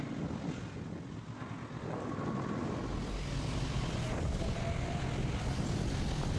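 Motorcycle engine running under way, with wind rushing over the microphone; the low rumble grows louder about three seconds in.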